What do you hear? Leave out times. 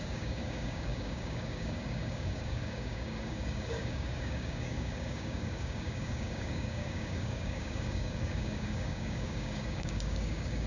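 Steady low outdoor background rumble.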